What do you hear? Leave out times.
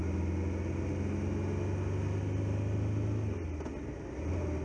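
Triumph Tiger Explorer XRx motorcycle's three-cylinder engine running on the move, its pitch rising and falling with the throttle.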